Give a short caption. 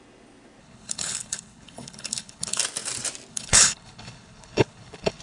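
Brown packing tape being peeled off glued plastic letters in several short rips.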